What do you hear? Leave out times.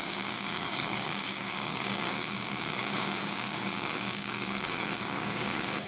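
MIG (GMAW) welding arc running on 0.035 ER70S-6 steel wire, laying one continuous bead on a steel post and base plate.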